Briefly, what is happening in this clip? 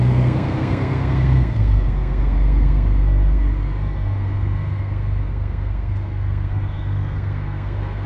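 A heavy road vehicle's engine running close by, low and loud.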